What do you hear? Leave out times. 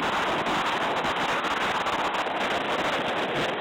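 Jet ski running at speed across choppy water, heard as a loud, steady rush of wind blasting the microphone, with the engine and spray beneath it.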